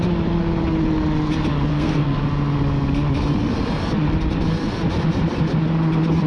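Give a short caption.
Rotax DD2 kart's 125cc two-stroke single-cylinder engine heard onboard at speed.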